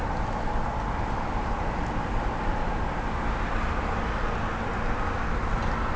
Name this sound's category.
Soundscapes > Urban